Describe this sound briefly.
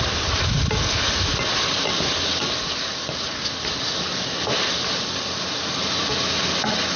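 Chicken pieces sizzling as they fry in oil in a pot, stirred with a spatula that scrapes and clicks against the pot now and then. The chicken is being lightly fried until its colour changes.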